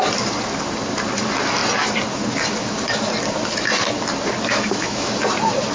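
A cat crunching dry kibble from its bowl: faint, irregular crunches and clicks of chewing.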